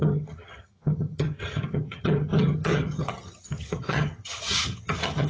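Wooden drawer being fitted onto its bottom-mounted roller runners and slid into the cupboard: a run of short wooden knocks and thuds with rolling and scraping between them.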